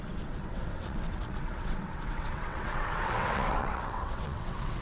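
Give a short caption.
Wind rumbling on the microphone while riding a bicycle.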